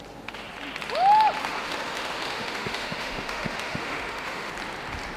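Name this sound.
crowd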